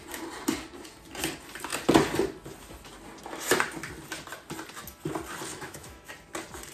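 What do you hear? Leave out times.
A pink cardboard box being opened by hand: flaps lifted and pulled, with irregular crackling and scraping strokes.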